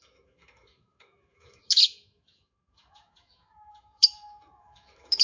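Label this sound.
lovebird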